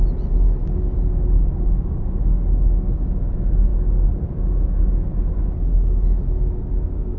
Le Port, Le Havre, France - The enormous lock
The François Premier bridge is an enormous lock. The moving part weights 3300 tons. Here during the recording, a gigantic boat is passing by, the lock is open. It's the Grande Anversa from Grimaldi Lines, which weights 38.000 tons.
20 July, 22:30